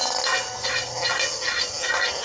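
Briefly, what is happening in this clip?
A marble rolls and knocks its way down cardboard chutes.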